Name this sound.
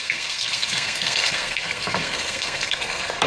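frying food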